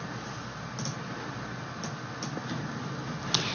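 Computer mouse clicking about six times, faint and irregularly spaced, over low room hiss.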